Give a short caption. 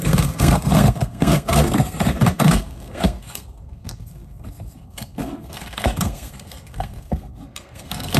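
A cardboard box being handled and opened by hand: irregular scraping, knocking and rustling of cardboard, with sharp knocks here and there.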